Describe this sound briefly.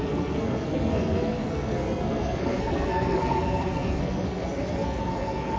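Singapore MRT train pulling out of the station, its electric traction motors whining in several rising tones as it picks up speed over a steady rumble of wheels on rail.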